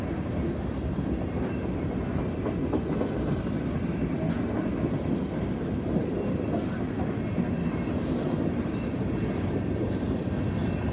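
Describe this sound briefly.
Freight cars of a CSX mixed freight train (tank cars, covered hoppers and gondolas) rolling past: a steady, continuous rumble and clatter of steel wheels on the rails.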